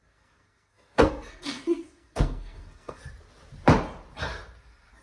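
Heavy thuds of stiff foam sofa cushions striking people and furniture, starting about a second in: three loud blows roughly a second and a half apart, with lighter hits between.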